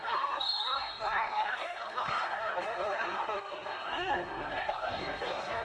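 Several men shouting over one another on a football pitch, with a short referee's whistle blast just under a second in as play stops for a foul.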